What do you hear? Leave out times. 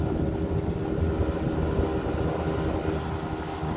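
Outboard motor running steadily as a small aluminium fishing boat cruises across the water.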